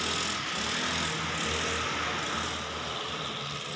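A scooter's GY6 single-cylinder four-stroke engine, fitted with a racing cam, running as the scooter pulls away, under a steady wash of road noise.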